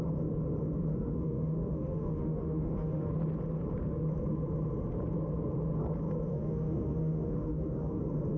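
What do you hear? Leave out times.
Steady, loud, low rumble of wind buffeting the microphone of a camera riding along on a road bicycle, mixed with the hum of the tyres on the road.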